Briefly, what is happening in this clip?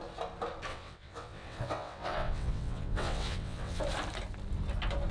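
Aluminium stepladder clanking and rattling as it is handled and set in place, with repeated knocks and metallic clatter.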